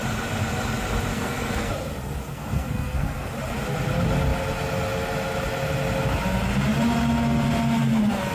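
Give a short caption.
Svetruck 1260-30 heavy forklift's diesel engine running with a steady low rumble, its revs rising in several stretches as the hydraulics work the forks and mast. During each stretch there is a steady whine from the hydraulic pump, its pitch stepping up and down.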